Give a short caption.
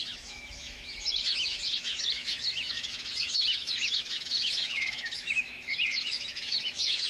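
Many small birds chirping and twittering in a dense, continuous chorus of quick high notes and trills.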